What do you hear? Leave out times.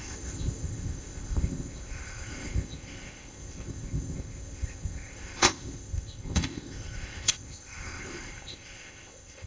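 Compound bow with a self-loading arrow magazine shooting.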